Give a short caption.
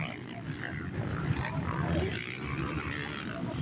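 Motocross dirt bike engines revving and rising and falling in pitch as the bikes race over the jumps, with crowd voices chattering close by.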